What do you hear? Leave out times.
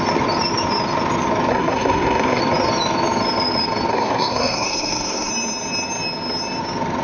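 1996 Nova RTS city bus's Detroit Diesel Series 50 four-cylinder diesel heard from on board, pulling and easing off so its pitch rises and falls several times as the Allison automatic transmission works through the gears, with a steady high whine throughout.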